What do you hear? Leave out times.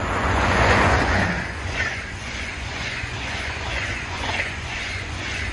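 A DB class 103 electric locomotive and its train approaching and passing at speed.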